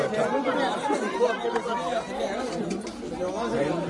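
Several people talking at once, their voices overlapping in steady chatter.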